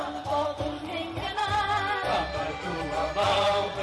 3.Albergaria dos Doze, Leiria, Portugal. Folk band family(by A.Mainenti)